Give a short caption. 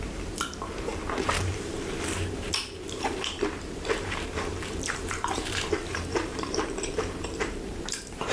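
Close-miked, messy eating of a whole ripe Jamaican mango: irregular wet bites, smacks and squelches as the juicy flesh is bitten and sucked off the fruit.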